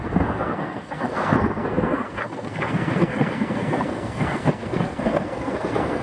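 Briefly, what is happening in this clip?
Wind buffeting the microphone of a bike-mounted camera on a road bike riding at about 26–29 mph, a loud, steady rushing noise that flutters unevenly.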